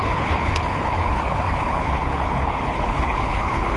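Steady rumble and hiss of city street traffic, with buses and cars passing on the avenue below.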